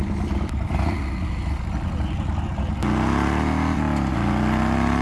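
Harley-Davidson V-twin motorcycle engine idling with a low rumble, then about three seconds in revving hard as the bike pulls away. Its pitch climbs, drops at a gear change about a second later, and climbs again.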